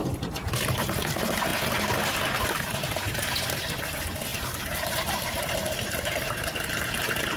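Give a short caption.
Water pouring in a stream into a plastic basin of water while leaves are rinsed and handled in it, with splashing and dripping.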